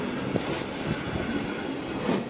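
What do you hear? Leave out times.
Freight train of container wagons rolling past close by: a steady loud rumble of wheels on rail, broken by sharp knocks at irregular intervals as the wheels clatter over the track.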